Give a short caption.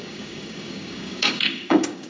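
Snooker balls and cue clicking on the table.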